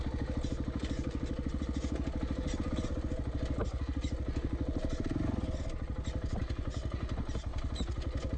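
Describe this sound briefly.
Single-cylinder four-stroke engine of a KTM 690 Enduro dirt bike running steadily under way on a dirt trail, heard from a camera mounted on the bike.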